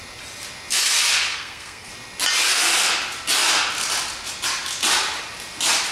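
Handling noise: about five short scraping rustles, each under a second, as the grass catcher's parts are moved about and the hand-held camera is shifted.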